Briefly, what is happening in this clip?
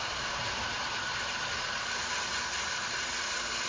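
Soft wash booster pump running steadily under load.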